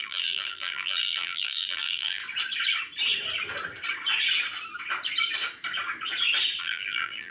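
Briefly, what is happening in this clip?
Several pet budgerigars chattering and warbling without pause, a dense stream of quick chirps.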